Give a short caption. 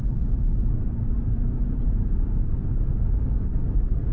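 Steady low rumble of a car driving through a road tunnel, heard from inside the cabin: tyre and engine noise at cruising speed.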